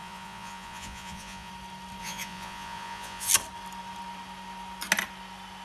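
A hand-held scraper working a freshly 3D-printed part loose from a glass printer bed: light ticks and scrapes, then two sharp scrapes as the print is prised off, the first and louder a little past halfway and the second near the end. A steady electrical hum runs underneath.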